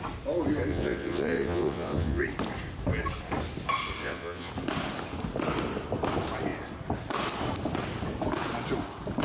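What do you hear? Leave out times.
Repeated thuds and slaps of a boxing defence drill: padded foam sticks swung at a boxer and gloved punches and footwork on the ring canvas, irregular strikes throughout, with voices over them.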